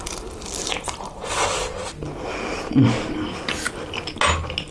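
Close-miked chewing of a mouthful of fries with beef stew, with soft mouth and eating noises and a sharp clink of a metal fork against the ceramic dish about four seconds in.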